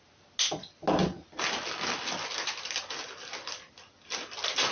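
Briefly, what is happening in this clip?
A clear plastic packaging bag crinkling and rustling in bursts as it is handled and pulled open.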